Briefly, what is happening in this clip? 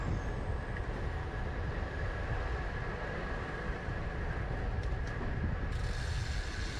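Road traffic heard from a moving bicycle, with wind noise on the microphone.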